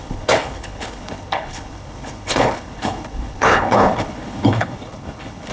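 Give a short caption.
Frying pan and spatula clattering: about seven short, sharp knocks at irregular intervals.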